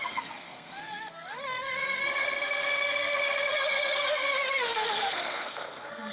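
RC hydroplane's 600-watt electric motor and propeller whining at high speed, the pitch wobbling. The whine dips and climbs back about a second in, then falls away about four and a half seconds in and climbs again near the end.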